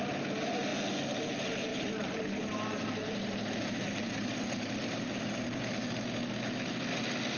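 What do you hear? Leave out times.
Supercharged engine of a modified pulling tractor running loud.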